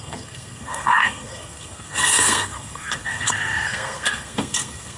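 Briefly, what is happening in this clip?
Mouth sounds of a man eating fried tilapia by hand, sucking and smacking on bits of fish, with chickens clucking in the background.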